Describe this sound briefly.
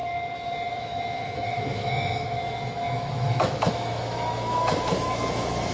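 Chikuho Electric Railway tram with a steady electric whine of several high tones.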